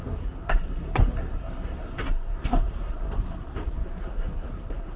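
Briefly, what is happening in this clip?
Narrow-gauge forest railway train running: a steady low rumble with scattered sharp clanks of the wheels on the track.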